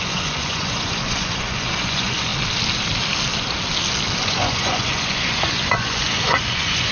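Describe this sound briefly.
Coho salmon fillet and potatoes frying in butter in a pan, a steady sizzle.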